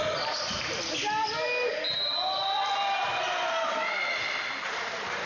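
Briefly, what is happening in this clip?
Live basketball play in a gym: sneakers squeaking on the hardwood court in short rising and falling chirps, the ball bouncing, and players' voices calling out, all echoing in the hall.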